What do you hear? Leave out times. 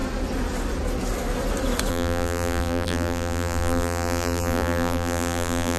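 Honeybees of a queenless colony buzzing steadily in a dense hum as their comb frames are lifted out of the open hive.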